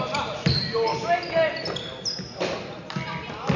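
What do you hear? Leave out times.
Basketball game play on a wooden court in a large, echoing sports hall: the ball bouncing as it is dribbled, short high squeaks of shoes on the floor, and players calling out to each other.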